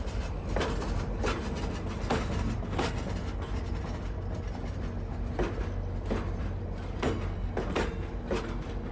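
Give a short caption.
Slow-moving passenger train of stainless-steel cars: irregular clicks and clunks from wheels and couplers over the rails, over a steady low diesel locomotive rumble.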